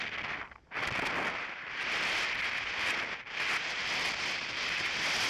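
Snowboard sliding and turning through soft snow: a loud, steady hiss of the board on snow that eases off briefly twice, mixed with wind buffeting the camera microphone.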